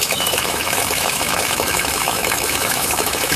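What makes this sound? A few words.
garden hose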